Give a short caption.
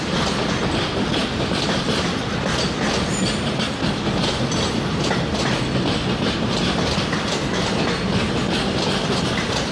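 Container freight wagons rolling past, their wheels clattering steadily over the rail joints in a fast, unbroken stream of clicks over a low rumble.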